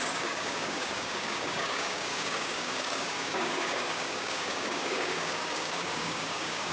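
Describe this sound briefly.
Diesel engine of a Daewoo Solar 255LC-V crawler excavator running steadily under load as it digs and swings, with irregular metallic clanks and knocks from the working bucket and from soil dumped into a steel dump truck bed.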